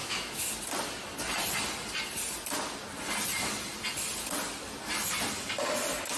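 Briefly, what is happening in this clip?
Automatic edge-trimming wire mesh welding machine running through its cycle.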